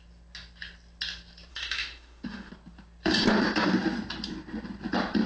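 A launched Beyblade spinning top clattering and scraping against the hard plastic walls and floor of a Destroyer Dome stadium. The loud, dense rattle starts suddenly a bit past three seconds in, after a few short scraping clicks.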